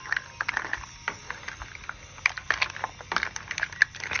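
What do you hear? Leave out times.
Mussel shells clicking and clacking against one another and the pot as they are stirred in broth with a wooden spatula: an irregular run of sharp clicks and clatters.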